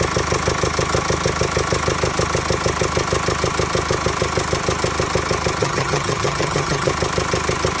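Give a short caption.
Mercedes OM654 four-cylinder diesel idling with a steady, rhythmic deep blowing noise that seems to come from the air intake: the sign of failed rocker-arm bearings that have damaged the camshaft lobes.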